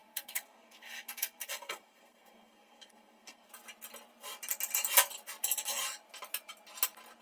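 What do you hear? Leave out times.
Electric arc welding on steel flat bar.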